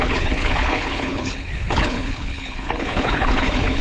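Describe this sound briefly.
Mountain bike descending a dirt flow trail: a steady rumble of wind on the handlebar-level microphone over the tyres rolling on gravel and the bike rattling.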